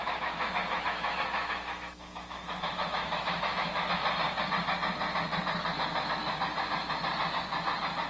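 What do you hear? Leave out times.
Steam locomotive running steadily, a continuous hissing chuff with faint clatter.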